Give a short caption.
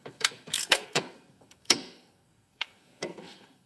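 Quarter-inch drive ratchet clicking in short, irregular strokes while loosening intake manifold bolts.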